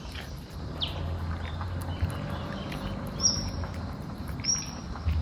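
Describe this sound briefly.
A cat eating kibble from a bowl, with crisp crunching and chewing clicks.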